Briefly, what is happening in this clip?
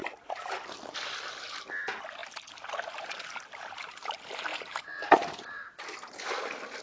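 Water poured from a steel mug into a wide metal basin and splashing as cut fish pieces are washed by hand.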